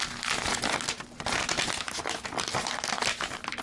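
White paper wrapping of a small package being torn open and unfolded by hand: a dense, continuous run of paper crinkling and tearing.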